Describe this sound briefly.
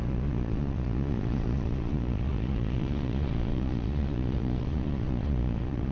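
Dodge Ram pickup heard from inside the cab.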